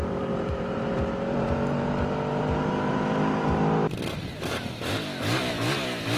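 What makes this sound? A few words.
motorcycle engine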